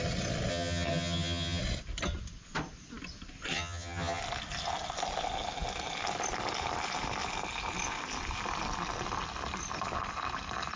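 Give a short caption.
A wooden spoon clicks and taps against plastic jars and an enamel mug as powders are scooped out, over a steady hiss.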